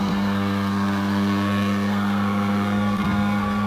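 Tuned Vespa racing scooter engine of about 200cc, running at high revs at a steady, unchanging pitch while being ridden.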